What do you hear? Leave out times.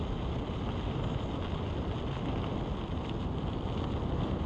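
Wind rushing over a GoPro's microphone on a moving bicycle.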